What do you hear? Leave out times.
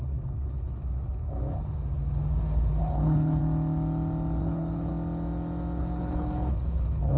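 The 1972 Alfa Romeo Giulia Super's twin-cam four-cylinder engine, heard from inside the cabin, driven hard at full chat.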